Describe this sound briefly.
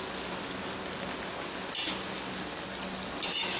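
Pork tongue stew sizzling steadily in a metal wok.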